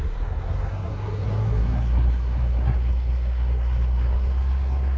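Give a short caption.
Dirt-delivery truck's engine running steadily.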